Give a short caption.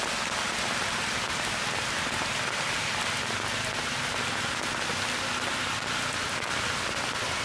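Steady rain falling, with many individual drops tapping sharply through it.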